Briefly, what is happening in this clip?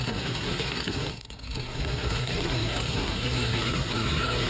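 RC car driven hard on asphalt, heard from a camera mounted on the car.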